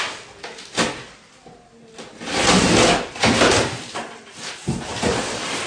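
A large corrugated cardboard box being opened by hand: several scraping, rustling strokes of cardboard flaps and packing tape being cut and pulled, with a short quiet pause about one and a half seconds in.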